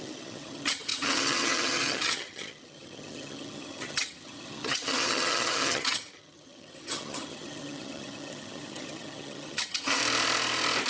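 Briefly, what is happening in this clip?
Atlas AT1850-42H high-speed bartacking sewing machine stitching bartacks back and forth on heavy nylon webbing.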